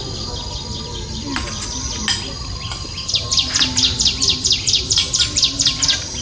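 A bird calling in a rapid series of high, falling chirps, about five a second, in the second half. A few sharp clicks of spoons against bowls and plates come earlier.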